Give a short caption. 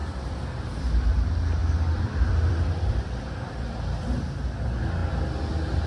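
Road traffic noise: a low, uneven rumble of passing vehicles.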